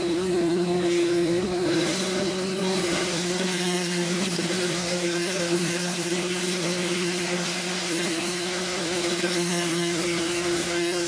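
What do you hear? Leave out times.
Electric random orbital sander running steadily as its round pad sands the willow blade of a cricket bat. Its hum wavers in pitch a couple of times.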